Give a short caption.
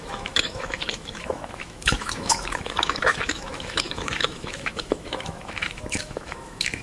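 Close-miked ASMR eating of creamy Alfredo pasta: wet chewing and mouth smacks, with many sharp irregular clicks as the noodles are taken off a fork.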